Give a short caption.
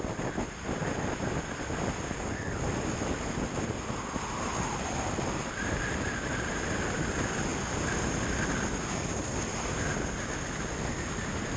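Wind rushing over the microphone together with motorcycle engine and road noise while riding steadily along a road. A faint high whine comes and goes over the rush.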